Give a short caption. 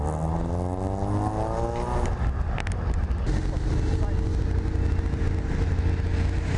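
Modified car engines revving and accelerating away one after another, the pitch climbing again and again as they pull through the gears.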